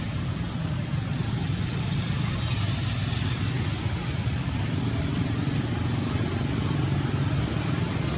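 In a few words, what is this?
traffic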